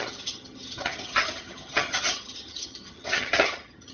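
Dishes and metal cutlery clinking and knocking together as they are handled and washed at a kitchen sink, in a string of irregular short clinks.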